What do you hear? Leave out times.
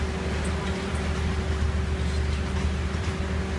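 Train running noise: a steady low hum with a held mid-pitched tone over an even rushing hiss.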